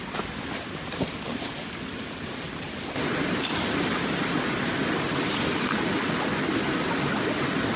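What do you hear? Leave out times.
Steady high-pitched drone of insects over the wash of a shallow creek, with scattered footsteps and twig snaps.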